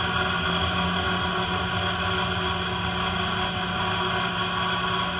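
Steady mechanical hum of a running electric motor, holding several constant tones without change.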